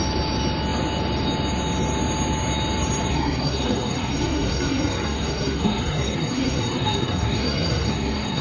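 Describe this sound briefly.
Jet aircraft engine running steadily.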